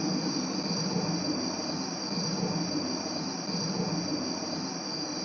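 Crickets trilling, a steady high-pitched chorus, over a low background rumble.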